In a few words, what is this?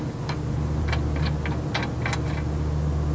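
wrench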